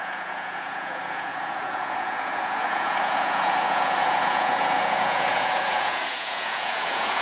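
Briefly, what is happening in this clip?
InterCity 125 High Speed Train passing at speed.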